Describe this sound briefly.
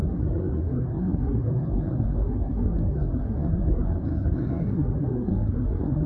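Steady jet airliner cabin noise in flight, heard inside the cabin: an even, deep rush of engine and airflow noise.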